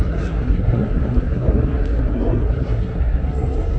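Outdoor city ambience: a steady low rumble of distant traffic with faint voices.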